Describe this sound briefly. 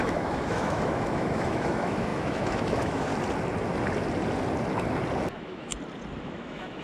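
Rushing water of the White Nile with wind buffeting the microphone.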